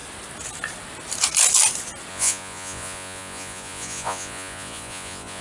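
Paper doily rustling as it is handled and torn, with two short crisp rustles about one and a half seconds in and a couple of fainter ones later.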